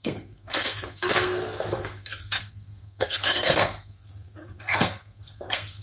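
Wooden spoon scraping and knocking against a stainless steel mixing bowl as crumbly cookie dough is stirred, in irregular strokes with the loudest a little past halfway.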